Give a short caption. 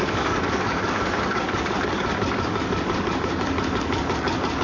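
Cat diesel engine and hydraulics of a 320-ton demolition excavator running under load as it swings and raises its boom, with a hiss over the engine note.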